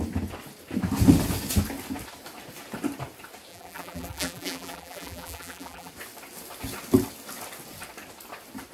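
Kittens scuffling and playing among cardboard boxes and dry grass stalks: rustling with scattered thumps, the loudest cluster about a second in and another sharp thump near seven seconds.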